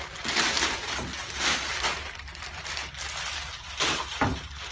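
A large clear plastic bag crinkling and rustling as it is pulled off a 3D printer, a continuous crackle with several louder surges.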